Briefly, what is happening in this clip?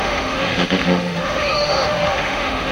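Male thynnid wasp's wings buzzing steadily, with a slightly wavering pitch, as it grips the hammer orchid's wasp-shaped lip in a mating attempt.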